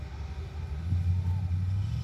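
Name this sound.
car engine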